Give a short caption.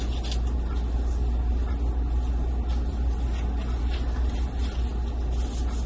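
Steady low rumbling hum, with faint crinkling now and then as disposable gloves are pulled onto the hands.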